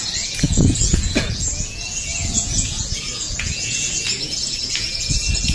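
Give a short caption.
Many caged kolibri ninja sunbirds singing at once: overlapping high chirps, trills and short whistles.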